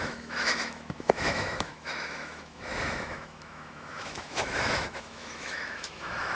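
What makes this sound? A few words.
breathing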